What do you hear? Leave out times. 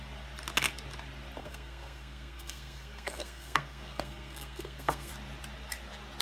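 Irregular small clicks and taps of someone eating a fast-food breakfast, handling the cup, packaging and plastic cutlery, over a steady low hum.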